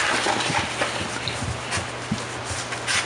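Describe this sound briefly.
Soft, scattered rustling and scratching of a rat terrier puppy scrabbling and nosing over a fleece blanket.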